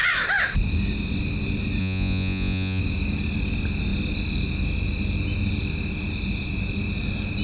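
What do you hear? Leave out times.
Woodland ambience.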